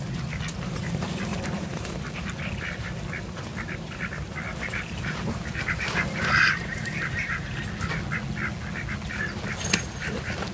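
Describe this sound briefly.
Ducks quacking in short runs of rapid calls.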